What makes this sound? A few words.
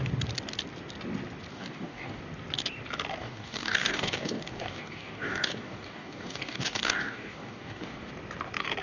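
crunching snack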